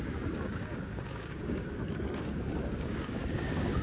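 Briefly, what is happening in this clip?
Wind rumbling and buffeting on the microphone, a steady low noisy roar.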